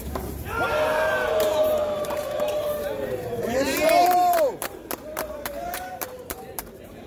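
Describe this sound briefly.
Voices of players and onlookers at a handball court.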